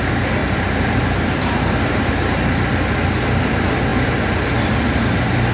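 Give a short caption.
Steady, even background rush with no distinct events.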